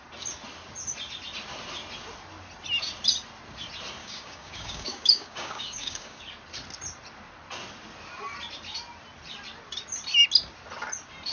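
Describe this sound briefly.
Red-headed finches chirping: scattered short, high chirps, with wing flutters and soft rustles and knocks as the birds move about the cage.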